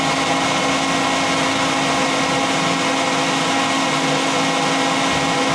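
NEMA 23 stepper motors driving the CNC router's Y-axis ball screws, giving a steady whine of several held tones as the gantry creeps during homing to auto-square against its end stops.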